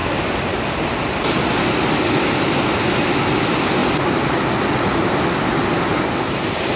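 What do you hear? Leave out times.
Lidder river rapids rushing over stones.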